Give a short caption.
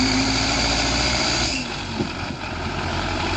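Belarus 510 tractor's diesel engine running steadily under load as it pulls a trolley heaped with sand.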